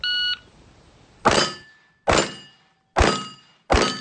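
Shot-timer start beep, then four quick shots from a .22 rimfire pistol, under a second apart, each followed by the ring of a struck steel plate.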